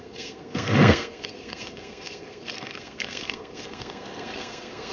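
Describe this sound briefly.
Handling noise of a camera held or moved right at the microphone.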